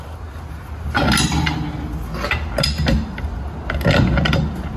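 Metal clicks and rasps of a pipe wrench gripping and turning on a hydraulic cylinder while tightening it up, in three short bursts about a second and a half apart.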